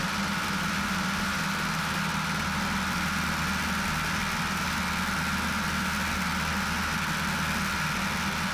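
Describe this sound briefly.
Piper PA-18-150 Super Cub amphibian's four-cylinder Lycoming O-320 engine and propeller running steadily in level flight: a constant, unchanging drone.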